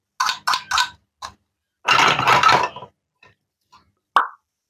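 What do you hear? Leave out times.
Toy plastic and wooden play-food pieces handled by hand: short bursts of clicking, knocking and clattering as pieces are pulled apart, set down on a wooden cutting board and rummaged in a wooden crate, with quiet gaps between.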